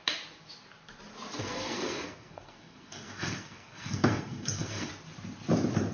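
Diced raw potatoes, sweet potato, carrot and zucchini being tossed by hand in oil in a stainless steel bowl: repeated handfuls of chunks knocking against the metal and against each other, growing louder in the second half. A single sharp knock comes just after the start.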